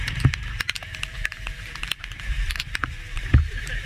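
Motorcycle ridden slowly on a wet road in rain: a low steady rumble under a hiss of rain, with scattered sharp taps and one louder knock about three and a half seconds in.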